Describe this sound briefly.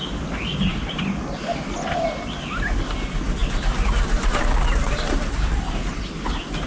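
Birds chirping and twittering in short high calls.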